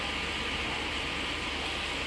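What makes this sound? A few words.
ambient noise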